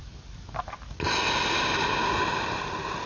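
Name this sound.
breathing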